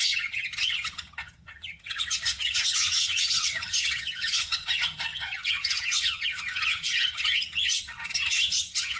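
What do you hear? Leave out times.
Budgerigars chattering and warbling almost without break, with squawks and chirps mixed in and a few short pauses.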